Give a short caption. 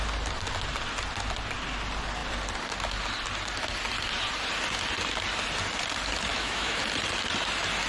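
HO scale model trains running on elevated KATO Unitrack: a dense, even rattle of metal wheels rolling and clicking over the rail joints.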